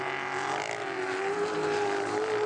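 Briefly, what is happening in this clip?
Rally car's engine running hard on a loose dirt course, its pitch rising and dropping repeatedly as the driver works the throttle and gears through the corners.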